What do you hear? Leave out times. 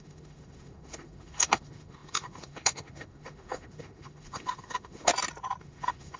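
Irregular sharp clicks, light metallic taps and scrapes as a gloved hand works the hoses, clips and electrical connector around an engine's EGR valve.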